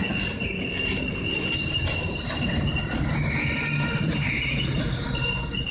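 A freight train of steel tank cars rolling past, with a steady high squeal from its running gear over a low rumble of wheels on rail and a few sharp knocks.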